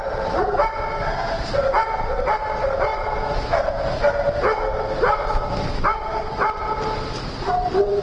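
Several puppies yapping and whining over one another, a new call starting about twice a second.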